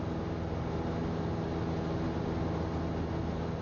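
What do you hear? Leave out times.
Small propeller airplane's engine and propeller droning steadily at cruise, heard inside the cabin.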